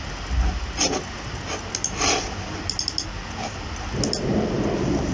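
Computer mouse buttons clicking: scattered single clicks, with a quick run of three about two and a half seconds in.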